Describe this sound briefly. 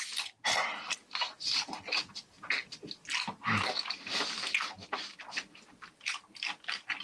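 Wet chewing, smacking and sticky clicks of a person biting into and chewing a boiled giant octopus tentacle, close to the mouth.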